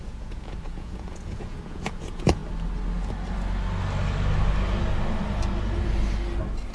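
Hard plastic clicks and knocks from rear-seat latch and seatbelt-buckle trim being handled: one sharp click about two seconds in and two more near the end. Under them a low rumble swells through the middle and fades again.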